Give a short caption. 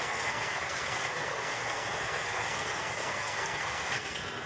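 Loud rushing wind and rail noise from a fast-moving passenger train heard at an open coach door.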